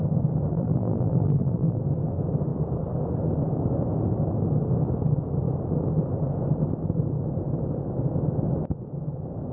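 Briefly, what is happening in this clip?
Electric skateboard rolling fast over asphalt: a loud, steady rumble of the wheels and board on the road surface.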